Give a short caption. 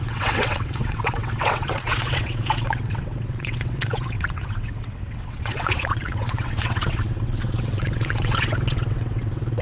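Hands splashing and sloshing in shallow muddy water while groping in the mud for fish, in short irregular strokes.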